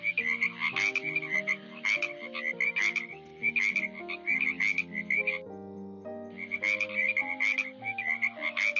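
Frog croaking in a quick series of short, raspy calls, about two a second, with a pause of about a second some five and a half seconds in.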